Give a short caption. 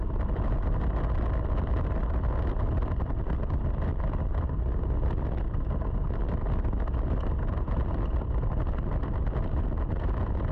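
Go-kart engine running hard under way, recorded close by an on-board camera, loud and steady, its pitch holding fairly level with a heavy low rumble beneath.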